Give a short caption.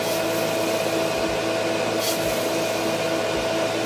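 GIB BDS-610 belt-and-disc sander running steadily while a lump of dried silicone is pressed against the moving abrasive belt to clean clogged grit.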